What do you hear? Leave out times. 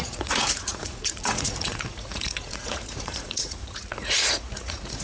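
Close-miked eating by hand: wet chewing and mouth clicks as rice and fish head curry are chewed, with irregular sharp smacks and a few longer smeary sounds, over a steady low hum.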